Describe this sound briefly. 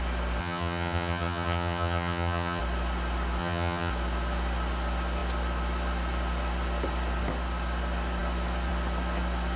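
Monarch 10EE lathe running steadily.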